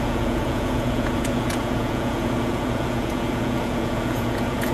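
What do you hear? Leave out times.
Scattered light metal clicks and clinks of a socket ratchet being handled, over a steady mechanical hum.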